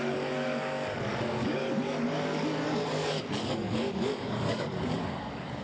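Monster truck's supercharged V8 engine running hard around the dirt track, a steady drone that climbs a little in pitch for about three and a half seconds, then turns rougher and noisier.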